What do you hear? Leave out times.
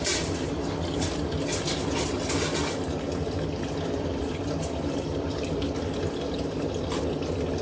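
Portable mini glassblowing furnace running with a steady rushing noise.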